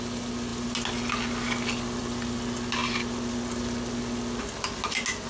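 A metal spoon stirs onions and ginger-garlic paste frying in an Instant Pot's stainless steel inner pot on sauté. There is a soft sizzle with scraping clicks of the spoon against the pot, loudest just after four and a half seconds in. A steady low hum underneath stops about four seconds in.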